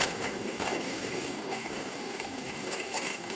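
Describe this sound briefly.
Riding noise from a camera on a moving bicycle: tyres rolling on pavement and the bike rattling, with frequent sharp knocks over bumps, heaviest a few times along the way.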